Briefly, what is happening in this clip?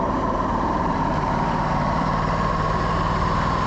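Wood-Mizer LT40 portable bandsaw mill running under load, its band blade cutting through a log as the saw head travels along it. The machine's note is steady, changing in tone a few times.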